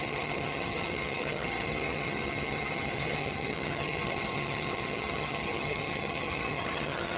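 A steady machine whir and hiss with a faint steady whine, as from a running fan; a few light clicks, and a brief rustle of handling near the end.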